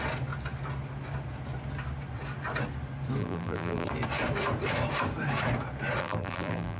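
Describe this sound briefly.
Irregular metal scraping, rubbing and knocking as hands work the stock exhaust muffler of a Porsche 993 911 free at its pipe joint, in clusters with pauses between, over a steady low hum.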